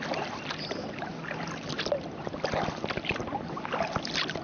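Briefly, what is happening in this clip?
Kayak paddle strokes.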